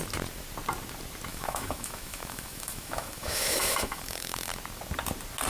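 Cooked king crab legs being twisted and snapped off the body: scattered small clicks and crackles of shell, a short crackling burst about three and a half seconds in, and a few louder sharp cracks near the end as a leg comes free.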